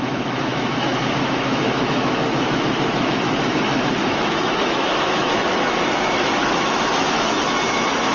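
Diesel locomotive engine idling with a steady hum.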